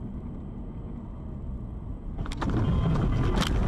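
Car driving, heard from inside the cabin as a steady low rumble of road and engine noise. About two and a half seconds in, a louder spell of sharp knocks and clatter with a high steady tone takes over for over a second.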